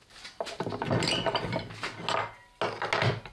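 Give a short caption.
Steel parts of a Clark deep hollowing system being handled and fitted together on a workbench: a series of metal clanks, clinks and knocks with some scraping.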